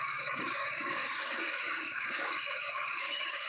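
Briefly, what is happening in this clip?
Neva MB-2 walk-behind tractor's engine running steadily, with the Zarya rotary mower's spinning discs and blades giving a continuous metallic rattle as they cut grass.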